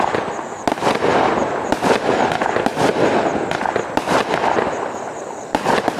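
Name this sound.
firework cake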